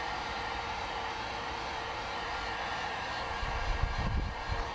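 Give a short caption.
1500-watt heat gun running on high.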